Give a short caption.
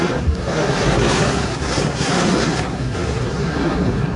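Torrential rain pouring on a car's windshield and roof, heard from inside the cabin, with gusts of wind.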